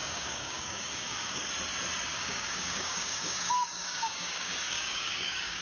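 Steady loud hiss of steam from a Darjeeling Himalayan Railway B-class 0-4-0 saddle-tank steam locomotive passing close by. Two short high squeaks come about four seconds in.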